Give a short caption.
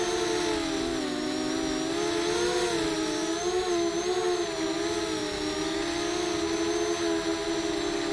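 FPV quadcopter's electric motors and propellers whining, heard from its onboard camera. Several close tones rise and fall together as the throttle changes through fast, low flying.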